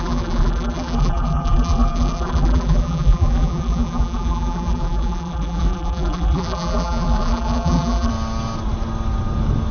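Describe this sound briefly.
Motorcycle engine accelerating through the gears.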